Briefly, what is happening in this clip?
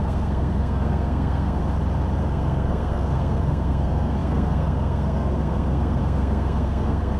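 River boat's engine running with a steady low drone, heard from on board.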